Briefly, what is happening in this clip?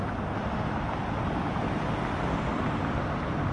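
Highway traffic passing close by.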